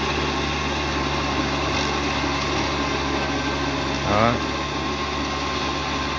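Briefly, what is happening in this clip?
Yanmar 494 tractor's diesel engine running steadily under load as it works a flooded rice paddy on steel cage wheels, a low even drone.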